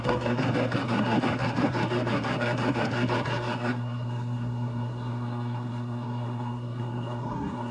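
Bench-top mill-drill running a 3/4-inch end mill dry into a cast-iron flywheel: a rhythmic cutting chatter pulsing about five times a second. The chatter stops abruptly about three and a half seconds in, leaving the mill's motor humming steadily.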